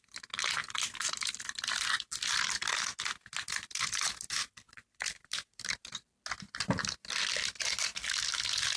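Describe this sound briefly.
Plastic candy packaging crinkling and crackling in irregular bursts as hands tear it open and rummage inside.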